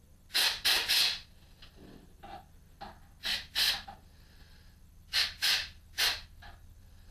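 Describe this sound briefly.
Short hissing blasts from a compressed-air blow gun, mostly in quick groups of two or three, blowing drill chips out of the lathe's electrical box.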